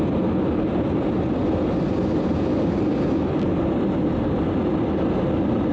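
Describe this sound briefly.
Steady cabin noise of an Airbus A320 descending on approach to land: engine noise and rushing air heard from a window seat over the wing, a constant drone.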